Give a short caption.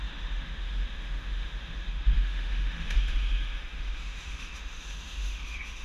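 A go-kart being driven at speed, heard from its onboard camera: a steady heavy rumble and rushing noise, with intermittent wavering high squeals.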